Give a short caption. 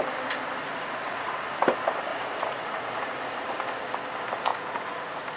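Gravel crunching and crackling under a pickup truck's tyres as it moves over a gravel driveway.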